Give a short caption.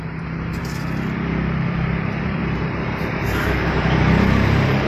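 Street traffic, with motorbike and car engines running past.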